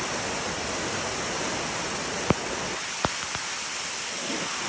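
Muddy floodwater rushing through a garden, a steady wash of water noise, with two or three sharp clicks about halfway through.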